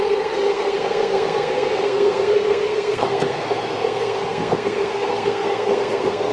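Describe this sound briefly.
A machine running steadily: a constant hum over an even whirring hiss.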